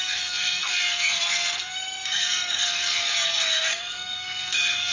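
Air-powered die grinder fitted with a whiz wheel, running with a steady whine while grinding rough welds and burrs off the edge of a bicycle rim. The grinding noise breaks off briefly about two and four seconds in, between passes.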